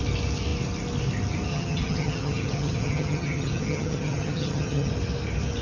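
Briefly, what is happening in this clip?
Shallow water of a small artificial stream trickling and dripping steadily over epoxy-coated rock.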